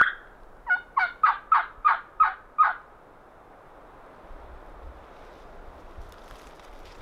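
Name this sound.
turkey yelp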